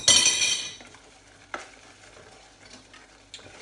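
A spoon knocks against a saucepan and scrapes through risotto in the pan for about a second, then goes quieter, with a couple of faint clicks.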